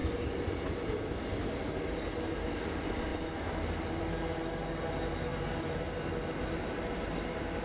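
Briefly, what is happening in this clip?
Freight train wagons rolling through a tight curve, their steel wheels squealing against the rails in steady whistling tones over the rumble of the wagons.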